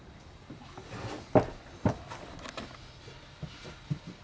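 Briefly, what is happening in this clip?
A few scattered knocks and thumps over a quiet background.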